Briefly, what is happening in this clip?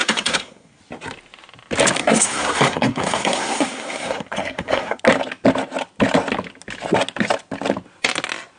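Cardboard toy box and plastic packaging handled and pulled apart by hand: stretches of rustling, crinkling and tearing, with many small clicks and taps of hard plastic parts in between.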